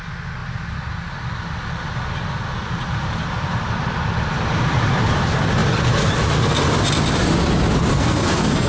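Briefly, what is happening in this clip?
Ford F150 4x4 pickup driving slowly through snow, its engine and tyres growing louder as it approaches.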